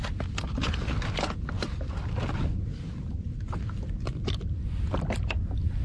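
Irregular light clicks and taps from handling food and cooking gear, a few each second, over a low steady rumble.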